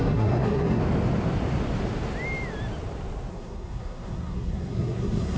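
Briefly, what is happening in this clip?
Pacific Ocean surf breaking on a pebble beach, with wind on the microphone.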